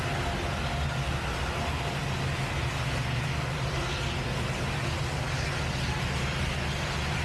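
Freight train of loaded coal hopper cars rolling past: a steady, loud low rumble of steel wheels on the rails.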